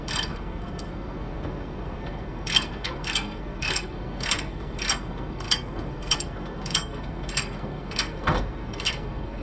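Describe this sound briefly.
Ratchet-type chain load binder being cranked on a flatbed trailer.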